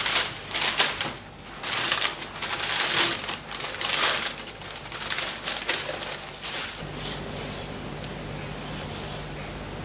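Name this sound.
baking paper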